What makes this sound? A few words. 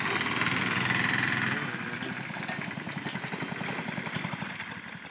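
go-kart engine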